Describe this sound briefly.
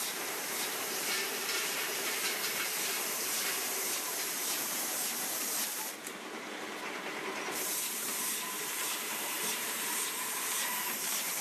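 PET water-bottling line running: a steady machine drone with a loud hiss that cuts out briefly a few times, over light ticking and clattering of bottles on the conveyor and rotary filler-capper.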